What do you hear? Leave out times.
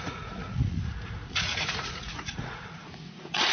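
Steel shovel digging in rocky, gravelly soil: repeated crunching scoops and scrapes at irregular intervals.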